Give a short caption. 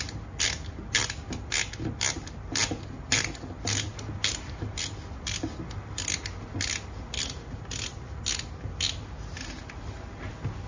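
Ratcheting dial on a Fenix HM65R-DT headlamp strap, turned by hand. It gives one sharp click.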